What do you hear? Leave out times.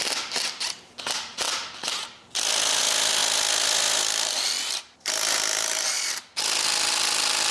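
Cordless impact wrench hammering on the connecting-rod cap nuts of a Willys F-head 134 engine to loosen them for removal.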